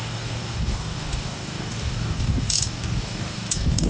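Hand tools and small metal parts being handled: light clinks and a few sharp metallic clicks, closer together near the end, over a steady low hum.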